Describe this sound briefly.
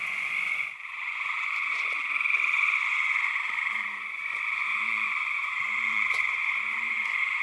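Frogs calling at night: a steady high-pitched chorus.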